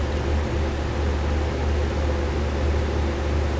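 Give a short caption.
Steady low hum under an even hiss of background noise, unchanging throughout.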